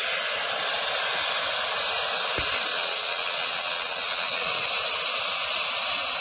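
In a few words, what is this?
compressed air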